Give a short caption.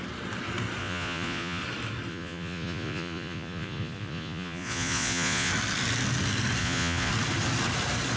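Electric model train locomotives running on track.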